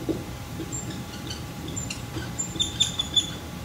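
Dry-erase marker squeaking on a whiteboard as a word is written: a string of short, high-pitched squeaks, densest in the second half, with a few soft knocks near the start.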